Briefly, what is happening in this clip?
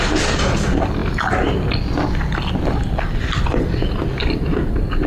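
A person chewing and biting mouthfuls of fried instant noodles with sliced bitter melon, with many short crisp crunches scattered throughout.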